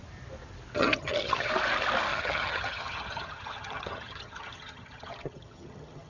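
A stream of water pouring into a speckled enamel basin, starting with a splash about half a second in and fading away near the end.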